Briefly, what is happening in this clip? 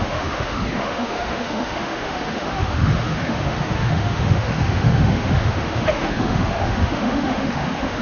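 Steady rushing of flowing river water, with irregular low rumbles now and then.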